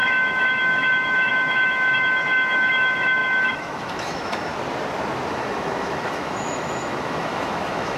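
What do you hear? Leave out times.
Railroad crossing warning bell ringing in rapid, steady strokes over the rumble of a train passing through the crossing.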